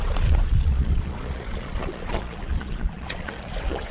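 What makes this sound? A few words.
wind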